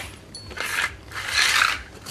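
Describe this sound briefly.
Steel bolts, nuts and washers clinking and rattling on a concrete floor as they are set down one after another, some hits ringing briefly.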